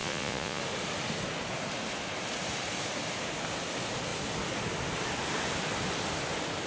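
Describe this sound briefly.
Rough sea surf breaking and washing against a rocky shore, a continuous rush of waves. Wind gusts buffet the microphone.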